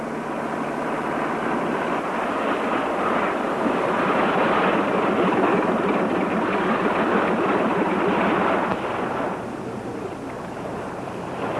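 Motorboat engine running steadily under way, with the rush of water against the hull; it eases slightly about nine and a half seconds in and picks up again near the end.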